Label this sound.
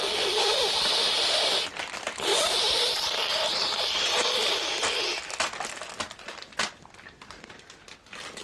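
rustling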